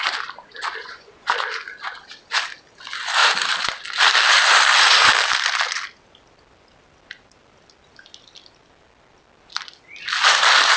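Footsteps crunching through dry leaf litter on a shell-mound trail. They are irregular at first and densest for a couple of seconds just before halfway, then stop for a few seconds and start again near the end.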